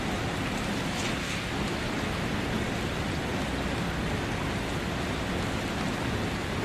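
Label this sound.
rain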